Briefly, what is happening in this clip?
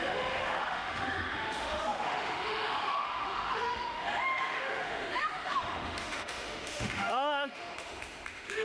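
Indoor futsal game: the ball thudding on the hardwood court among players' shouts, echoing in a large hall.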